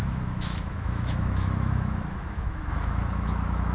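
Steady low drone of an engine running, with no change in pitch.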